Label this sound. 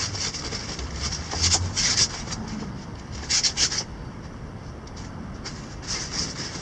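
fabric rustling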